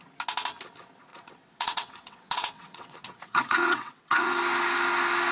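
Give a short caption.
Steel bar stock knocking and clicking against the metal jaws of a small bench lathe's three-jaw chuck as it is seated and tightened with the chuck key.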